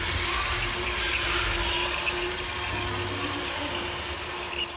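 Radio-controlled model dump truck's electric drive whirring steadily with a hiss, fading toward the end.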